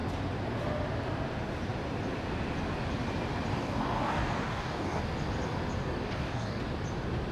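Steady road-traffic noise, a dense even rumble that swells a little about halfway through.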